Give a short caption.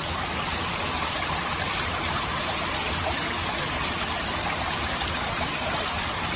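Shallow creek rippling over flat rock ledges and gravel: a steady, even rush and trickle of water.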